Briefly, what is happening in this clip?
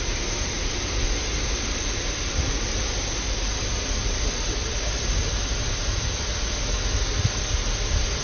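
Steam locomotive venting steam with a steady hiss, with a low rumble underneath.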